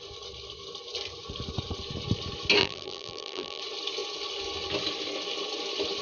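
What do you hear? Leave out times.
Metal ladle scraping and knocking against the inside of a metal pot while stirring boiled black chickpeas into thick masala, many quick strokes.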